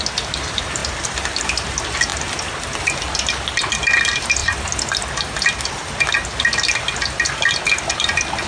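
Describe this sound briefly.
Battered banana-flower pieces deep-frying in hot oil.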